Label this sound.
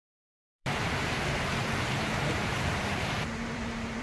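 rain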